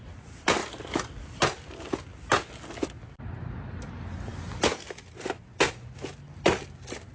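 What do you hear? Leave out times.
Ariat Rambler cowboy boots stomping again and again on a small Sylvania LCD TV.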